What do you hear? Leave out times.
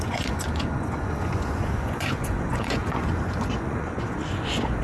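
A dog chewing and crunching bony chicken pieces (shoulder and wing).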